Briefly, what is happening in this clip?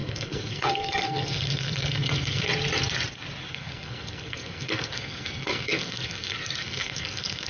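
Oil and chopped garlic, onion and tomato sizzling in an aluminium wok, with frequent sharp clicks and scrapes of stirring against the pan.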